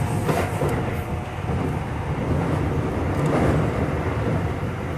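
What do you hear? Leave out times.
A Keio 5000 series electric commuter train running, heard from inside a passenger car: a steady rumble of wheels on rail with scattered clicks.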